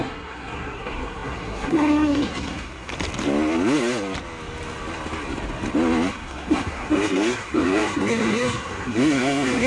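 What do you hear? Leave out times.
Dirt bike engine revving up and down over and over as the rider works the throttle climbing a rough trail.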